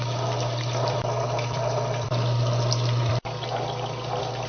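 Belt-driven wet grinding wheel (a slow-speed whetstone grinder) running idle: a steady low electric-motor hum with water sloshing and trickling as the stone turns through its water bath. The sound breaks off for an instant about three and a half seconds in.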